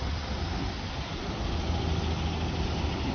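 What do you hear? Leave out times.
Downtown street traffic with heavy vehicles.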